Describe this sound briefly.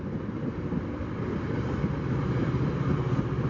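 NJ Transit passenger train passing close by: a rumble of wheels on rail that builds, peaks as the coaches roll past and slowly fades.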